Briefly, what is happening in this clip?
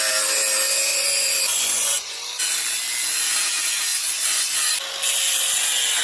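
Angle grinder with a cutting disc slicing through the high-carbon steel of an old saw blade: a loud grinding rasp over the motor's whine, which sags in pitch under load, in several long cuts with brief pauses.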